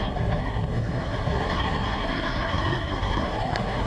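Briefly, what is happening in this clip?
ATV engine running while riding over rough river ice, its pitch rising and falling slowly as the throttle changes, over a dense, steady rumble.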